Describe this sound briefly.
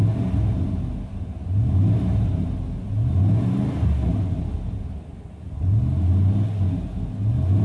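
1998 GMC Sierra's 5.7-litre V8 under way through a true dual exhaust with an X-pipe and Street Demon performance mufflers, heard from inside the cab.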